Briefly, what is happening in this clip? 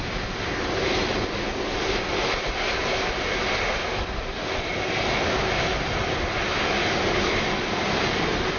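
Airbus A330-243's Rolls-Royce Trent 700 turbofan engines running at taxi power.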